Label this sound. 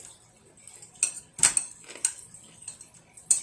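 chopsticks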